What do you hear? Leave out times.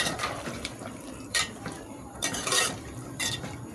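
A metal spoon stirring a simmering potato and pointed-gourd curry in a metal pot, scraping and clinking against the pot several times.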